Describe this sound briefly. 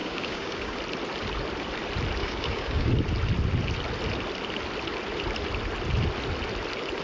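Shallow mountain stream rushing over flat stones right at the microphone: a loud, steady splashing wash, with a few deeper surges.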